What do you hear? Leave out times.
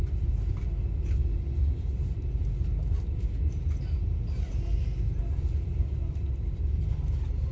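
Steady low rumble inside a KTM Tebrau Shuttle passenger train carriage as the train moves out of the station.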